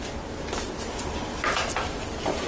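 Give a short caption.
Spatula scraping thick ground chana dal paste out of a plastic food processor bowl into a steel mixing bowl: soft scraping with a few sharp knocks.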